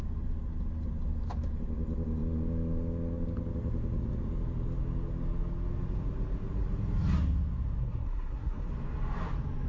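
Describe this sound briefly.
Vehicle engine and road noise from inside a moving vehicle.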